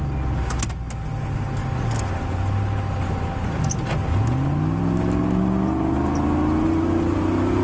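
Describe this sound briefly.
Rally car engine heard from inside the cabin under hard driving.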